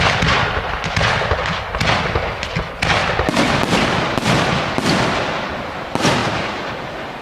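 125 mm aerial display shells fired in a stepped sequence: about a dozen sharp bangs in quick succession, with crackle and echo between them that fades out near the end.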